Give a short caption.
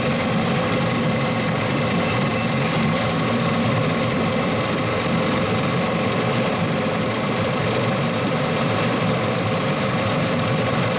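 Johnson 15 hp outboard engine running steadily at idle on the test stand, an even drone that holds the same pitch without revving.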